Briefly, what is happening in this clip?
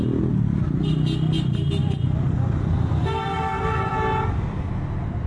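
A car engine running close by.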